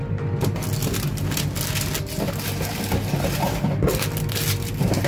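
Clear plastic treat bags crinkling and rustling, with many small irregular clicks, as hands pack and handle pieces of chocolate.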